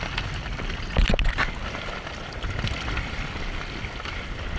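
Water sloshing and rushing around a Mirror dinghy's wooden hull as the boat heels over into a capsize, with a sharp thump about a second in, followed by a couple of lighter knocks.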